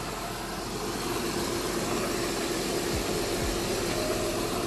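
2007 Honda Odyssey's 3.5-litre V6 engine idling steadily with the hood open.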